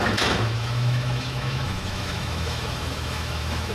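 Room tone: a steady low hum with a faint hiss, its lower part dropping away a little before two seconds in. A short breathy noise comes about half a second in.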